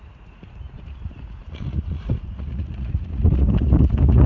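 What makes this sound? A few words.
horse hooves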